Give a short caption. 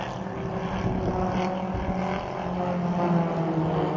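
Pilatus PC-9/A turboprop aircraft of the Roulettes flying their display: a propeller drone that grows steadily louder as the formation closes in, its pitch sliding a little.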